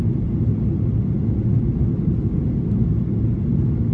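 Steady low roar inside the cabin of a Boeing 737-800 in the climb after take-off, heard from a seat over the wing: its CFM56-7B turbofan engines and the rush of air along the fuselage.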